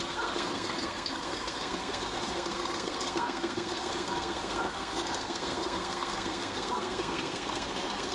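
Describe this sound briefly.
Homemade motor-driven meat grinder running steadily while it grinds raw chicken with the bones. The owner calls the motor weak, so it grinds slowly.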